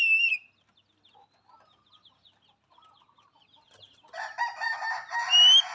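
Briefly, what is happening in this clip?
Oriental magpie-robin (kacer) singing.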